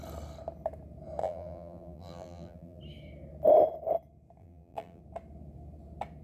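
A child's voice making breathy sleeping noises for a toy, with a louder double breath sound about three and a half seconds in. A few short clicks of small plastic toys being handled.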